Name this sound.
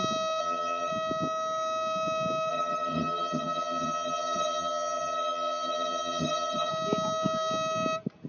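warning horn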